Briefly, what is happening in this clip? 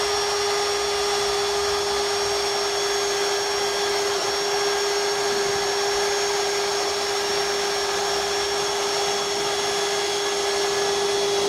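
Milwaukee Fuel cordless drills running steadily under load with a continuous motor whine while 5/8-inch twist bits bore through steel square tubing.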